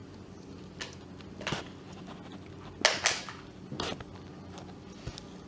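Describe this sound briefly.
Hard-plastic clicks and scrapes as the grey trim piece is prised off the top of an Orpat HHB-157E hand blender's plastic handle. They come in short scattered bursts.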